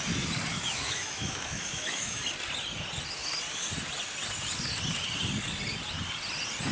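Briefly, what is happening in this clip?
Several electric radio-controlled racing cars running flat out, the high whine of their brushless motors rising and falling with throttle, several pitches overlapping.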